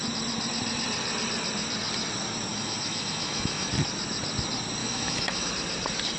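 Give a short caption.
Insects chirring steadily in a high, pulsing rhythm throughout.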